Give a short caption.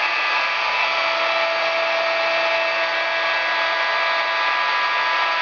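Ridgid R2901 router running at speed, its 90-degree Yonico carbide bit engraving letters into wood, a loud steady whine.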